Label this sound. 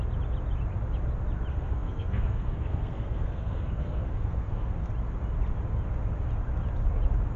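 bird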